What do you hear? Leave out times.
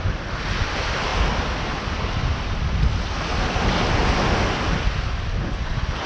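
Ocean surf washing on the beach in slow swells, with wind rumbling on the microphone.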